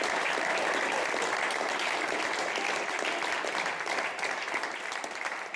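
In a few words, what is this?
audience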